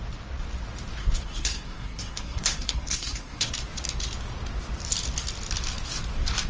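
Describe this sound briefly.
Shock-corded metal tent pole sections clicking and clacking as they are pulled apart and folded into a bundle, in irregular clusters of sharp clicks. A steady low rumble runs underneath.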